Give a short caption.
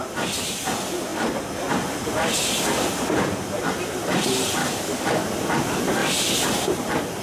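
Steam locomotive pulling away: regular chuffs of exhaust over the rumble of the train, the beats coming quicker as it gathers speed.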